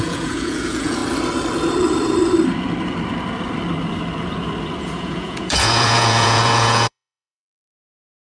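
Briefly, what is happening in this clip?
A fidget spinner whirring on its bearings just after being flicked.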